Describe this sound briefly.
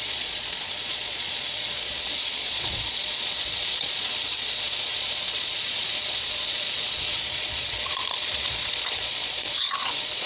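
Slices of meat sizzling on a round tabletop Korean barbecue grill pan: a steady hiss, with a few light clicks here and there.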